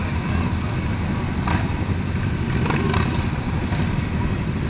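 Motorcycle engines running steadily at low speed, the loudest being the rider's own bike under the camera, with other motorcycles riding close ahead. A few light clicks come about two and three seconds in.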